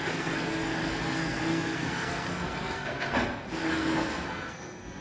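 Freight train of open hopper cars rolling slowly past with its brakes applied: a steady grinding wheel-and-brake noise with a low squealing tone, one sharp knock about three and a half seconds in, growing quieter near the end.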